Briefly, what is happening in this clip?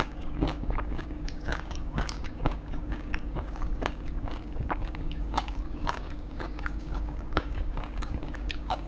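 Close-miked biting and chewing of a hard-shelled ice cream bar covered in sprinkles: dense crackling crunches as the shell breaks.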